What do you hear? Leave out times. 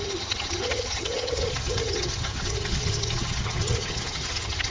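Pumpkin and onion pieces frying in a pan over a wood-fired stove: a steady sizzle with scattered crackles, and a spatula stirring and scraping in the pan.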